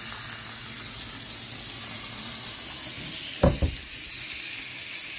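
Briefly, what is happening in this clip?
Water running in a steady rush.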